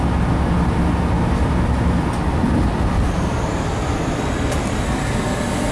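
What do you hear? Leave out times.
A moving coach's engine and road noise heard from inside the cabin: a steady low rumble with a few brief high squeals and sharp clicks.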